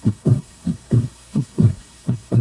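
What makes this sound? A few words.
film soundtrack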